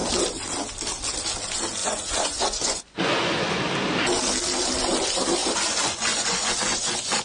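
Jet of water from a garden hose nozzle set to full, spraying onto a motorcycle and splashing off its bodywork and the concrete beneath. The spray runs steadily, with a brief break about two and a half seconds in.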